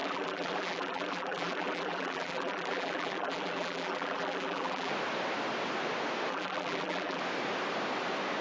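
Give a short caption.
Steady hiss of an FM radio receiver tuned to 145.800 MHz, with no SSTV tones in it: the receiver is putting out plain channel noise with no signal.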